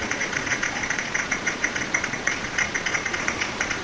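Audience clapping: a quick, fairly even patter of claps that keeps going steadily.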